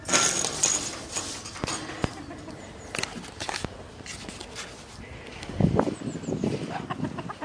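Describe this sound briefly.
A flock of chickens and geese calling as they hurry up expecting food.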